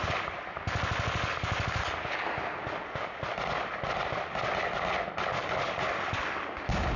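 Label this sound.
gunfire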